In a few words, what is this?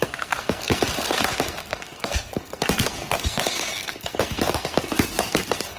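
fireworks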